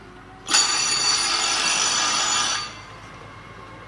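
Electric bell ringing loudly for about two seconds, starting and stopping abruptly. It is the stadium bell sounded while the mechanical hare runs round toward the loaded traps before the greyhounds are released.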